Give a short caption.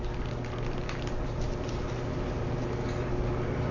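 Flour-and-breadcrumb breading being dumped from a container into a plastic bag of chicken tenders, with light clinks and scrapes, over a steady low hum.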